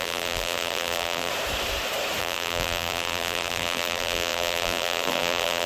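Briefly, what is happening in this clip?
Steady rain falling on a muddy yard and garden plants, with water pouring off a roof edge.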